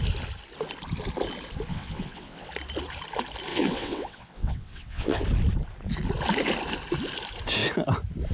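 Water splashing and sloshing in irregular bursts, mixed with low rumbling knocks, while a hooked tarpon is being fought on rod and line. A sharper, louder splash comes near the end.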